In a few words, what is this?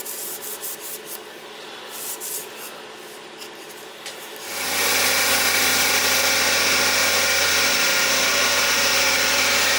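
wood lathe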